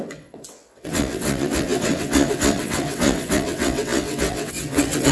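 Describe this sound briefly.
Hand saw and rasp working a wooden hatchet handle blank clamped in a vise: fast back-and-forth strokes scraping through the wood.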